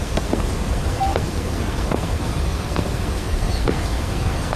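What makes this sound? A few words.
footsteps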